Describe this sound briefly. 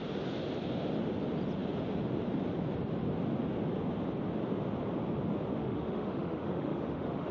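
Steady roar of surf washing onto a sandy beach.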